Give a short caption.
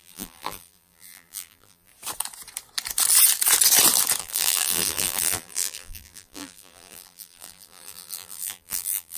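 A Magic: The Gathering booster pack's wrapper being torn open.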